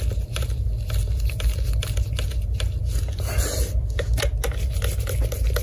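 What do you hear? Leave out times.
Small scattered clicks and scratches of a precision screwdriver turning hinge screws into a MacBook Air's aluminium case, with gloved hands handling the laptop, over a steady low hum.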